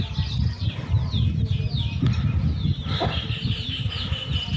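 Small birds chirping over and over in short falling notes, over irregular low rubbing from a paintbrush being worked across a rough wooden board. A steady high whistle starts about two and a half seconds in.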